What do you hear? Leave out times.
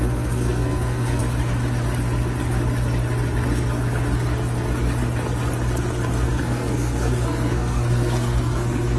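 Reef aquarium equipment running: a steady rush of moving water from the circulation, sump and protein skimmer, over a steady low pump hum.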